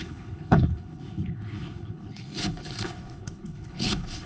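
Knife cutting an onion on a plastic cutting board: one sharp knock under a second in, then a few fainter cuts against the board.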